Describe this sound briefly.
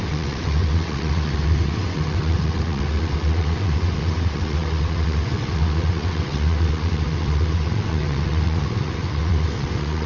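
Steady low rumble of a stationary diesel-hauled passenger train idling at the platform.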